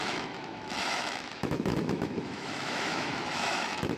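Aerial fireworks display: a cluster of sharp bangs about a third of the way in and another near the end, over a steady crackling hiss from the bursting shells.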